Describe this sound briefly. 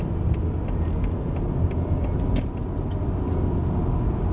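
Inside a moving car's cabin: a steady low rumble of engine and road noise, with scattered light clicks and rattles.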